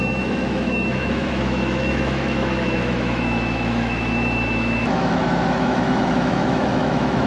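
Mercedes Vario 4x4 truck's engine running steadily under way, with a faint high steady whine. The engine note changes about four and a half seconds in.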